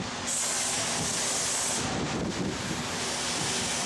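Compressed-air blow gun hissing as it blows years of dirt and debris out of a Land Cruiser's steel frame rails. The blast starts about half a second in, dips briefly around two seconds in as the nozzle moves, then runs on steadily.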